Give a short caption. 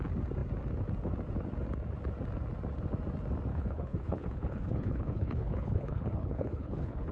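Wind buffeting the microphone on a moving golf cart, a steady low rumble, with the cart's running noise and a faint steady hum beneath it.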